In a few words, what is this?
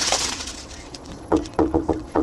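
plastic bag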